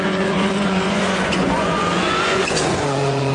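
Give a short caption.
Rallycross Supercars racing past at full throttle, their engine notes stepping up and dropping with each gear change.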